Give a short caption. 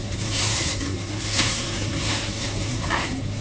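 Clear plastic packaging bag rustling in a few short bursts as it is handled and pulled open by hand.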